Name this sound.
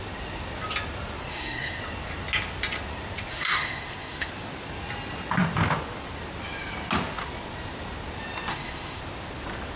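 camp gear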